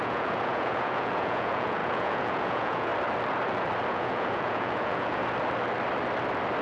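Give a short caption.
TrueLite ultralight aircraft's engine and propeller running steadily under a loud, even rush of wind on the microphone, with a faint low hum beneath that does not change.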